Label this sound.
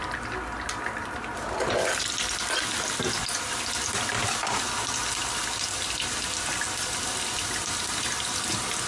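frying onion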